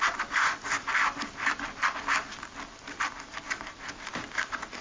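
Scratching the coating off an FDJ Cash scratch card: quick rasping strokes, about four or five a second, growing fainter after the first half.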